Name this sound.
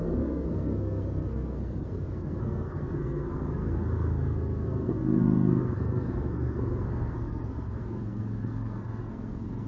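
engine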